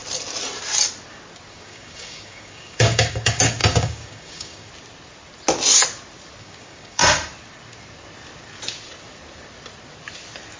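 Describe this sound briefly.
Metal ladle scraping and knocking against a stainless steel pot while foam is skimmed off the dissolving soap. It comes in separate scrapes and clinks.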